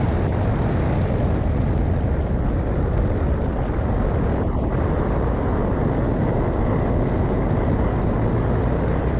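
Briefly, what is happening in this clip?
Wind rushing over the microphone of a moving motorcycle, with the BMW R1200GS Adventure's flat-twin engine running steadily underneath.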